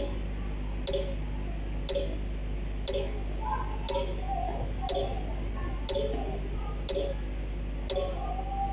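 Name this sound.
clock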